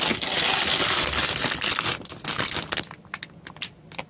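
Clear plastic parts bags crinkling as they are handled: a dense rustle for about two seconds, then scattered sharp crackles that stop shortly before the end.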